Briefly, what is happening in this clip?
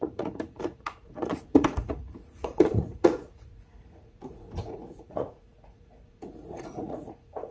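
Handling sounds at a sewing machine.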